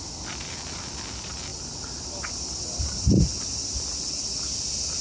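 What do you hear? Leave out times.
Cicadas singing in a steady, high-pitched chorus.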